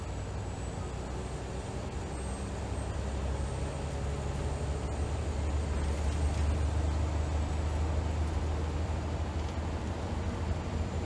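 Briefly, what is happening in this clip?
Scania L94UB single-deck bus engine heard from inside the saloon, working hard as the bus drives on: a deep drone whose revs climb and drop back several times as it goes up through the gears. A faint high whine runs above it through most of the stretch.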